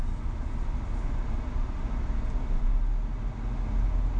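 Steady low rumble of a car being driven, engine and road noise heard from inside the cabin.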